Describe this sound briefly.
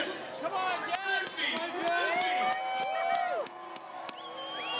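A crowd of spectators cheering and shouting, with many voices overlapping and several long drawn-out calls.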